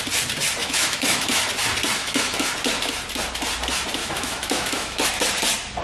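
Hand-held trigger spray bottle pumped rapidly, about three squirts a second, each a short hiss of mist onto the protection film and bumper. The spraying stops about five and a half seconds in.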